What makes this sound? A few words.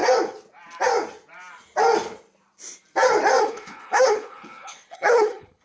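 dog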